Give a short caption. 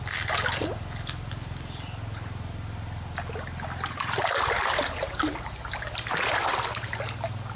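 Water splashing and sloshing in irregular bursts as a hooked fish thrashes at the surface and a person wades in shallow water.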